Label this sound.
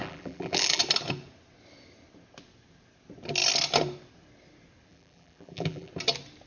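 ratchet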